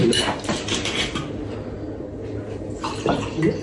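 A sharp clatter of glassware and cutlery right at the start, then red wine poured from a bottle into a wine glass, glugging near the end.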